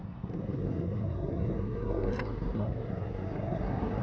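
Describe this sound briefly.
Go-kart's engine heard from onboard at racing speed.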